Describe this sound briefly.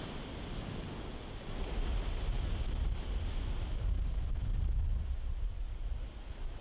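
Heavy storm surf, driven by a hurricane offshore, crashing and churning against a sea wall and rocks, with wind buffeting the microphone.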